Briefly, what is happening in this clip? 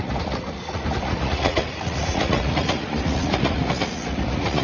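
Japanese level crossing warning bell ringing in a rapid, even ding-ding.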